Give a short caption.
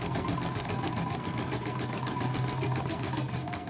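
CNY portable embroidery machine stitching at speed: a fast, even needle clatter with a steady motor hum. It runs without stopping, its new spindle sensor fitted after a 'spindle locked' fault.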